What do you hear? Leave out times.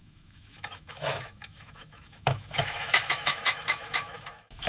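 A rusty 1950s Joustra tin-plate toy road roller being handled, its loose metal parts and wheels clicking and rattling.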